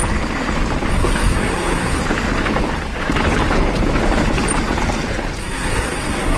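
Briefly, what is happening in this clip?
Mountain bike rolling down a rocky dirt trail: a steady rumble of tyres over dirt and stones with small knocks and rattles from the bike, and wind noise on the helmet camera's microphone.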